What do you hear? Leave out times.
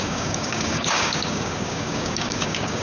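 Oil sizzling and crackling steadily around breadcrumb-coated shrimp toast rolls deep-frying in a pan, with many small pops.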